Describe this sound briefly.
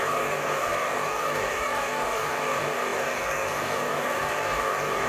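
8mm cine projector running: a steady mechanical whirr with a low, regular pulse, unchanged throughout.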